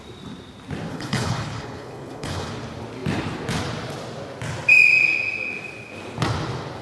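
A volleyball bounced a few times on the sports-hall floor, then a referee's whistle blows one steady note of about a second, the signal for the server to serve, followed by a single thud near the end.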